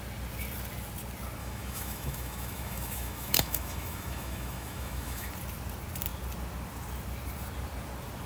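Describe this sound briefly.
Tabletop handling of food and dishes.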